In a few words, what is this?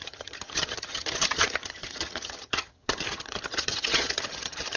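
plastic bag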